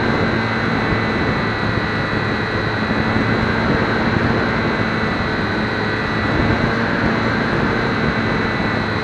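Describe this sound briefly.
HobbyZone Champ RC plane's electric motor and propeller running at a steady throttle, picked up by a keychain camera on the plane, with a steady rush of air over the microphone.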